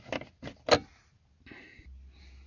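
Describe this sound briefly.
A BMW F30's cigarette lighter socket being wiggled and pried out of the plastic centre-console trim: a run of sharp clicks and knocks.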